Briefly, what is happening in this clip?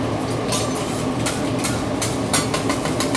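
Metal spatulas clicking and scraping on a steel teppanyaki griddle as a hibachi chef works.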